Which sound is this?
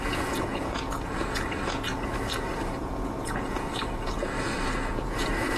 Sound effects > Human sounds and actions
FOODEat-MCU Cantaloupe Nicholas Judy TDC
Eating a cantaloupe.
cantaloupe, eat, foley, human, Phone-recording